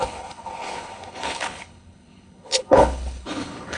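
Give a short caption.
Cardboard box flaps being opened and a plastic-bagged case being lifted out: clicks and crinkly rustling of cardboard and plastic.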